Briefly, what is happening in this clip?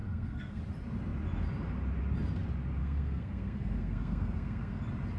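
Volvo B9SALF articulated bus under way, heard from inside the cabin: the Volvo D9B diesel and Voith automatic transmission running, with a continuous low rumble of engine and road noise.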